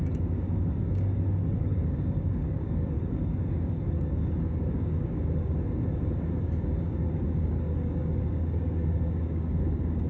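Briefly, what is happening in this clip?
Airbus A321 cabin noise during the climb after takeoff: a steady low rumble of jet engines and rushing air, with a faint steady whine above it.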